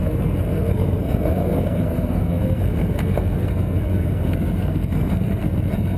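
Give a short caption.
Race car engines running while the cars stand stationary: a steady low idle throughout.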